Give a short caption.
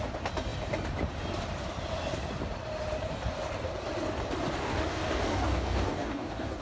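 Double-stack container freight cars rolling past at close range, their wheels clacking over the rail joints, with a steady whining tone over the rumble.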